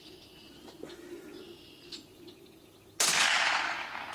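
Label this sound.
rifle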